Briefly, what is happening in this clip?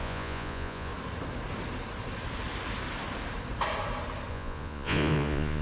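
Steady machinery rumble and hum inside a large metal building.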